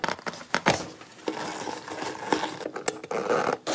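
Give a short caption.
Workshop handling sounds as a motorcycle tyre is worked onto a spoked rim.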